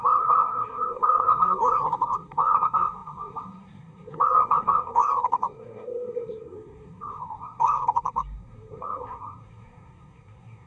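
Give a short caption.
Zebra dove cooing: repeated phrases of quick, stuttering coos, some short and some long and rolling, coming again and again with brief gaps.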